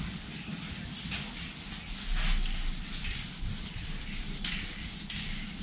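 Aerosol can of black spray paint hissing steadily as a light guide coat is misted on before sanding.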